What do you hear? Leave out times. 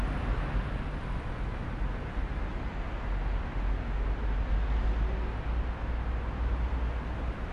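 Road traffic passing on a bridge roadway.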